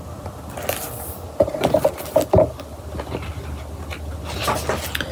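Handling noise as a hardcover book is lowered: a soft rustle, then a few light knocks and clicks, the loudest about two and a half seconds in, and some fainter clicks near the end.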